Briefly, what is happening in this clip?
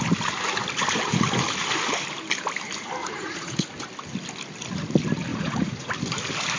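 Pool water sloshing and trickling around an inflatable water-walking ball as a child crawls and rolls it, with a few faint clicks and knocks.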